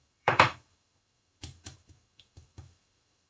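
Filled glass jar tapped down on a towel-covered countertop to settle the pumpkin butter and release air bubbles: a louder soft thud about half a second in, then a scattering of faint, irregular knocks.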